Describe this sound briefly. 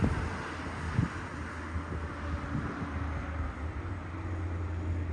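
A heavy truck's diesel engine working steadily under load up a steep grade, with a deep low rumble.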